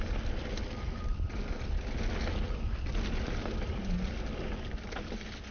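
Mountain bike descending a leaf-covered dirt trail at speed: a dense low rumble of wind and tyres, with scattered clicks and rattles from the bike. Under it runs a steady vibrating hum from the camera gimbal.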